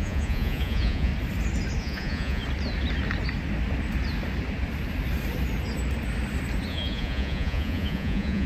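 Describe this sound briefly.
Outdoor ambience: scattered short bird chirps over a low steady rumble.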